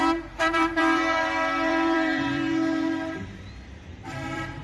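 Semi-trailer truck's horn sounding in long, steady blasts: one held blast with two brief breaks in the first second, ending a little past the middle, then, after a quieter second, another blast near the end.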